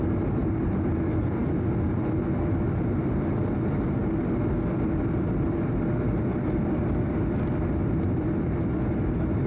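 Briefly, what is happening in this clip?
Airbus A220-100 (Bombardier CS100) takeoff roll heard from a cabin seat over the wing: its Pratt & Whitney PW1500G geared turbofans at takeoff thrust give a loud, steady rush and rumble, with a steady hum running through it.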